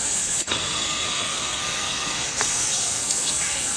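A camcorder's zoom motor whines steadily for about two seconds, starting about half a second in, as the lens zooms in. A steady high insect chorus runs underneath.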